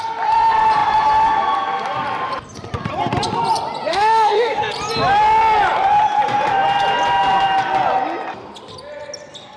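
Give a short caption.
Basketball game play in a gym: the ball bouncing on the hardwood floor.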